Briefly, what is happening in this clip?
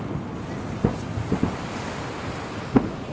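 Aerial firework shells bursting.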